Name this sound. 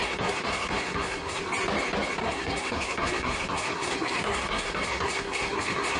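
power hammer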